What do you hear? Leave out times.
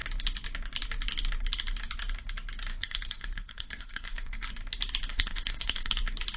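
Fast, continuous typing on an acrylic Alice-layout keyboard with an integrated 5 mm acrylic plate, lubed NovelKeys x Kailh Cream linear switches (Krytox 205g0, 72 g springs, switch films) and GMK Striker keycaps. It is a dense stream of key strikes.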